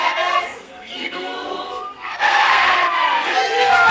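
A crowd of children shouting and cheering together, their voices overlapping in loud bursts that swell louder about two and a half seconds in.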